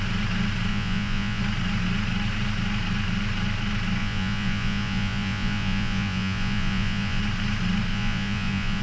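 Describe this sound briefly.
Diesel engine idling steadily.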